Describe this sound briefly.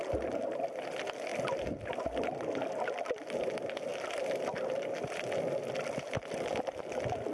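Steady muffled rush of water picked up underwater, with a few soft low thumps scattered through it.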